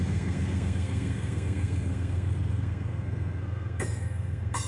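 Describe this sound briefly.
Amtrak passenger train rolling past.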